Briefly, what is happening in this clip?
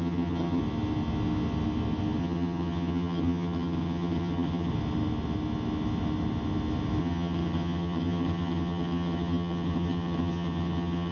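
Cabin noise aboard a Boeing 737-800 climbing after takeoff: its CFM56-7B turbofan engines run steadily at climb thrust, heard inside the cabin as a loud, even rush with a steady low hum.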